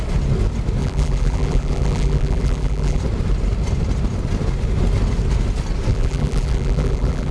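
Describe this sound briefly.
Flight deck of a Boeing 737-800 during the landing roll: a loud, steady low rumble of the engines and the wheels running down the runway.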